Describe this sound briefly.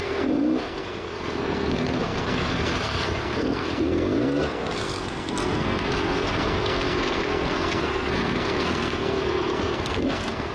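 Beta enduro dirt bike engine running while being ridden, its pitch repeatedly rising and falling with the throttle.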